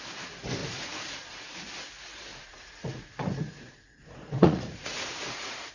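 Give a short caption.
Clear plastic bag crinkling and rustling as it is pulled off a welder and bunched up, with a few knocks of handling.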